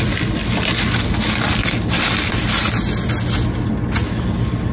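Clear plastic poly bag crinkling and crackling as a pair of jeans is pulled out of it. The crinkling is busiest for the first three seconds and thins out near the end.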